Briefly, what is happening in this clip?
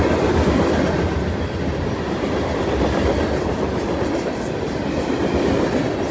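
Tank cars of a freight oil train rolling past: a steady rumble of steel wheels on rail, with occasional clicks as the wheels cross rail joints.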